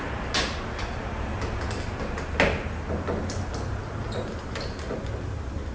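Scattered small metal clicks and taps of parts being handled and fitted during valve body reassembly: a couple of sharper knocks about a half and two and a half seconds in, lighter ticks after. A steady low hum runs underneath.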